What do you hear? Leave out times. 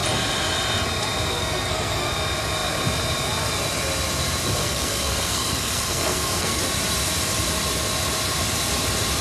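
C57 1 steam locomotive hissing steam steadily.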